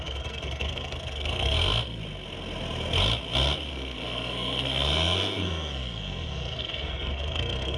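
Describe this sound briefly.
Daihatsu Fourtrak engine running through a new flexible exhaust pipe that exits just ahead of the rear wheel. It idles steadily and is revved up and back down several times.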